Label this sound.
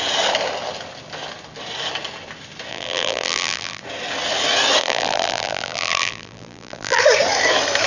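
toy RC car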